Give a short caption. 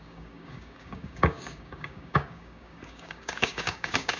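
Tarot deck being shuffled by hand: a few single card clicks.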